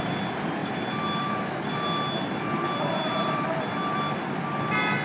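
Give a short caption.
Construction vehicle's back-up alarm beeping in a steady repeating pattern over a constant din of site and street noise, with a few brief sharp knocks.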